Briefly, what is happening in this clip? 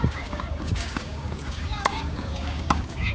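Tennis rally on a grass court.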